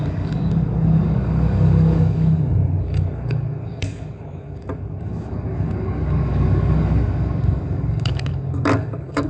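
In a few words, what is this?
rooster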